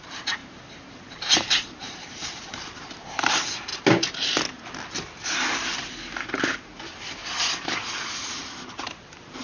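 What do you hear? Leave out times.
Book pages being handled and turned by hand: faint, irregular paper rustles and rubs.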